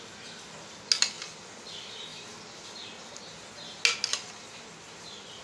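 Steel spoon clinking while soaked basil seeds are spooned into cups: two sharp clinks about half a second in, then a quick run of three a little after four seconds. Faint, short, high chirps repeat in the background over a low steady hum.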